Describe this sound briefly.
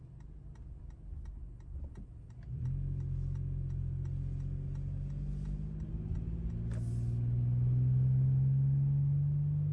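Car engine and road noise while driving.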